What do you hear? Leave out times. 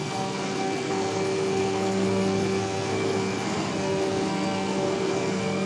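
Large standby generator sets running under emergency power during a power outage: a loud, steady machine drone with a strong hum.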